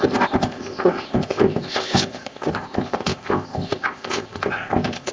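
Irregular clicks and knocks of plastic and metal parts being handled and fitted on a vintage record player.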